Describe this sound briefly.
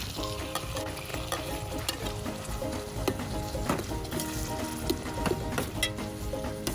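Chopped tomatoes sizzling in hot oil with sautéed onion, garlic and mushrooms in a stainless steel pot, stirred with a metal spoon that clicks and scrapes against the pot many times.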